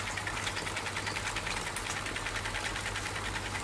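Submersible pump running inside an aeroponic propagator bucket, driving its rotating spray head: a steady hum with a fast, even pulsing.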